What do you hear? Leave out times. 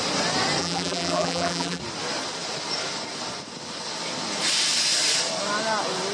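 Indistinct talking over a steady background rush.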